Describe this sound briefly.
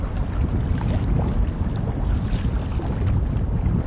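Loud, steady wind rumble buffeting the microphone, over sea water sloshing around a sea kayak.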